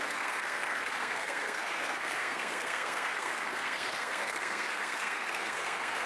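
An audience applauding, a dense, steady clapping that holds at an even level throughout.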